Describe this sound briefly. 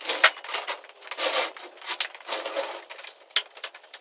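Ratchet wrench clicking in quick irregular runs while the tractor's front wheel nuts are done up, with light metallic clinks and rattles.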